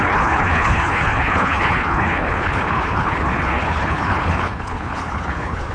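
Jet engines of a taxiing Boeing 737-800 airliner running at low taxi power: a steady rushing noise over a low rumble. It fades slowly, then drops more sharply about four and a half seconds in.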